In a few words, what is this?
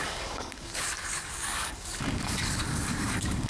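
ambience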